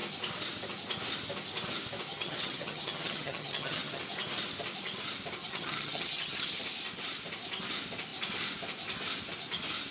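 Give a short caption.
CNC resistance wire mesh welding machine running, its welding heads and wire feed clattering in a fast, even rhythm over a constant mechanical noise.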